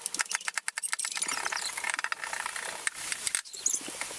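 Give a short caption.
Kitchen knife chopping sweet peppers on a wooden cutting board, in quick runs of strikes, over a continuous hiss.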